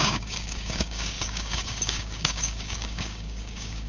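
Handling noise from a canvas waist bag and its nylon webbing strap: a brief rustle at the start, then a few scattered light clicks and taps.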